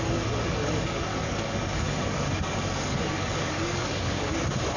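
Steam locomotive creeping forward at low speed, giving a steady hiss of steam with a few dull knocks, the loudest about two and a half seconds in.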